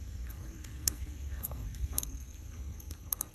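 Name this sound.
insect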